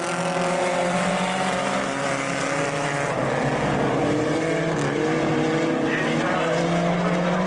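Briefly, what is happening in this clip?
A pack of four-cylinder Fast Four dirt-track stock cars racing around the oval, several engines running hard at once.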